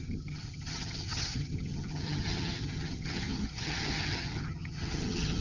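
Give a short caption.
Skis carving on snow.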